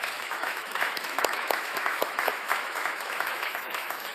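Conference audience applauding: many hands clapping steadily.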